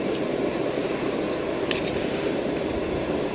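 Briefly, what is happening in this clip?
Steady rushing background noise, with a few faint clicks and scrapes of knife blades working through a fish fillet on paper.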